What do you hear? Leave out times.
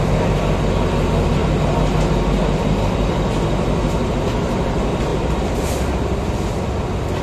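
Steady low rumble of a diesel passenger train idling at the platform, slowly growing fainter.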